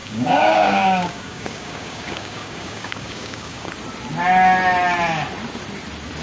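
Two long bleats from livestock, about three and a half seconds apart, each rising and then falling in pitch. A couple of light clicks come just before the first bleat.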